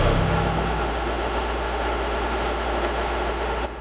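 The karaoke backing track's final chord fading out: a low, steady sustained tone that slowly grows quieter.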